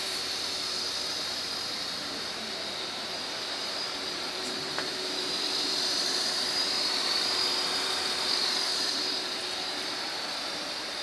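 Honda VTR1000F Superhawk's 90-degree V-twin idling steadily through carbon-fibre slip-on mufflers, with a steady high hiss over it. A single short click comes about five seconds in.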